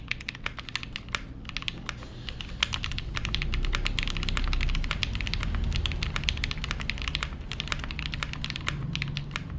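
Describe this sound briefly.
Fast, continuous typing on a Viendi 8L mechanical keyboard fitted with lubed TTC OS switches, a nickel-plated plate and GMK keycaps: a steady stream of keystrokes, broken by a few brief pauses.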